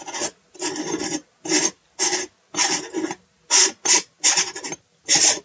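Repeated rasping rubs, about two a second, as a hand grips and twists the geared SLR Magic Rangefinder variable diopter to unscrew it from the anamorphic scope.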